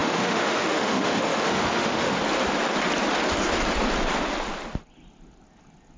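The upper Hudson River running over rocks, a steady hiss of rushing water swollen by recent heavy rainstorms. About four and a half seconds in it cuts off suddenly, leaving only a faint outdoor background.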